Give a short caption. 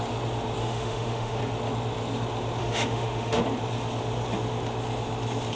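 Steady low hum with about eight sharp clicks and knocks scattered irregularly over it: the clatter of grilling utensils at a grill.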